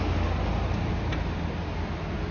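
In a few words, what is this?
engine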